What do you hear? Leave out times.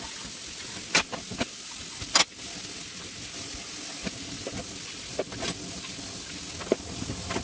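Kitchen tap running steadily into a stainless-steel sink during hand dishwashing, with frequent sharp clinks and knocks of a glass bowl and other dishes against the sink and each other.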